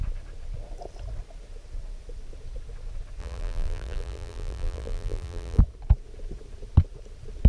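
Muffled underwater rumble of water moving, heard through a GoPro's waterproof housing, then four sharp clicks in the last two seconds as a hand shifts stones on the seabed and they knock together.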